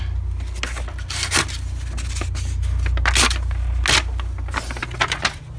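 A wooden-framed pin board being handled and brushed across by hand to clear it. It gives a string of short scrapes, rustles and knocks, loudest about four seconds in, with a low steady rumble underneath.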